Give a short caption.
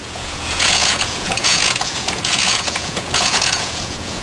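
Light metallic clicks and scraping as small parts are handled inside an automatic transmission case while the parking pawl bracket and its bolts are worked loose.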